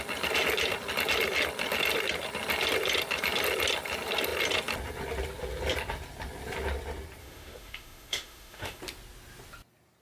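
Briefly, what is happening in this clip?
Wooden thread reel spinning on a thread-winding machine as teal thread winds onto it.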